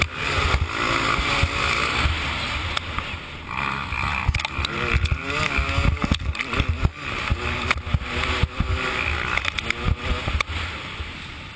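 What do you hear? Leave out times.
Motocross bike engine running hard, its pitch rising and falling again and again as it revs and shifts through the gears. Wind buffets the microphone throughout, with sharp knocks from the bumpy track.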